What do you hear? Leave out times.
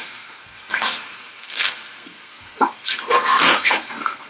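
Small cardboard collectible box being torn open by hand.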